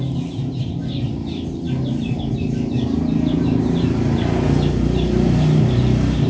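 Rapid, short high chirps of birds, several a second, over a low steady rumble that grows louder in the second half.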